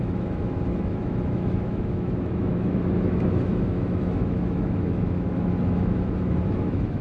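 1987 Porsche 911 Carrera's air-cooled 3.2-litre flat-six running under way, heard from inside the cabin with road noise. The engine note holds steady, then drops lower near the end.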